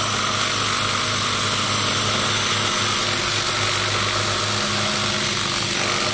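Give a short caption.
Electric rotary hammer set to hammer-only, pounding an 8-foot ground rod into the ground.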